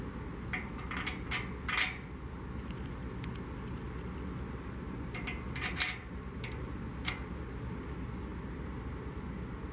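Metal tools clinking against each other and on a workbench as they are handled, in two short bursts of sharp clinks, one about half a second in and one about five and a half seconds in.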